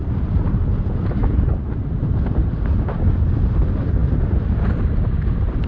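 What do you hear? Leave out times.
Wind buffeting the microphone: a steady low rumble, with scattered light clicks throughout.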